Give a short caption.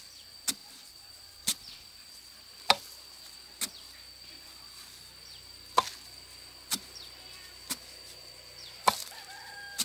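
A long-handled spade chopping into hard soil to dig a post hole.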